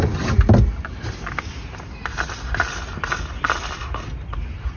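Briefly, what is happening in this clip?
A cardboard box being opened and plastic deck pedestal parts being handled: irregular rustles, clicks and knocks.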